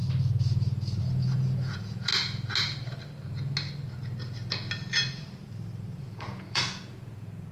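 A knife sawing through a soft peanut sponge cake and clinking sharply against the plate about five times, over a steady low hum.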